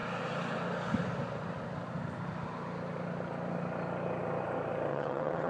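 Eurocopter EC135 police helicopter flying high overhead: a steady, distant drone of its rotors and turbines.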